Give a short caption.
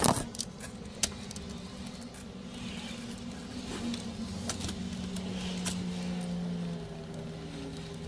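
Handling clatter of an opened CD player's plastic and metal chassis: scattered clicks, knocks and rattles as the tray mechanism, cables and case are moved and the unit is turned over.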